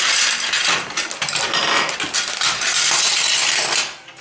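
A clear plastic bag crinkling as small hard-plastic dough tools are tipped out of it, the pieces clattering onto a wooden tabletop. The clatter dies down about four seconds in, leaving a few last clicks as the pieces are set out.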